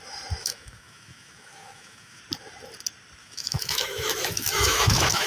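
A few small, separate clicks of dry mung bean pods handled in the hand, with near silence between them. From about three and a half seconds in, a crackling rustle full of tiny clicks builds up and grows louder.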